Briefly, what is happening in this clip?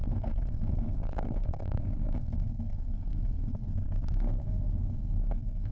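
Heavy rumbling and rattling of a soapbox cart rolling over tarmac, picked up through a camera mounted on the cart, with frequent knocks from bumps in the road.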